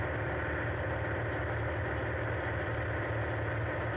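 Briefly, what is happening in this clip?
Single-engine propeller airplane's engine and propeller running steadily in flight, heard from inside the cockpit.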